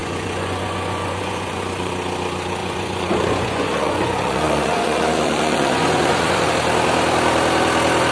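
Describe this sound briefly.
Tractor engine idling steadily.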